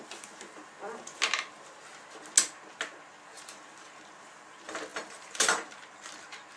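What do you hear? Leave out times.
Hands handling an LED strip and small tools on a tabletop: scattered taps, clicks and rustles.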